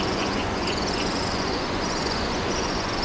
太麻里溪, 溪頭 太麻里鄉 - On the river bank
stream sound, On the river bank, The distant train travels through, Dog barking, Bird call
Zoom H2n MS+XY
Taimali Township, Taitung County, Taiwan